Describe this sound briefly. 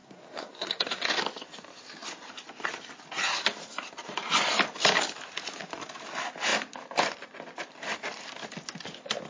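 Cardboard box and plastic bag packaging being handled as a hair dryer is unboxed: irregular crinkling and rustling of plastic wrap, with cardboard flaps being pulled open.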